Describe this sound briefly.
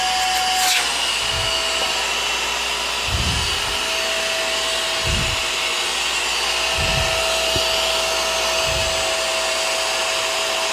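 Small canister vacuum cleaner running steadily, its motor giving a constant whine over the rush of air, while the hose and floor nozzle are worked over the floor. There are a few dull bumps now and then as the nozzle and hose are moved.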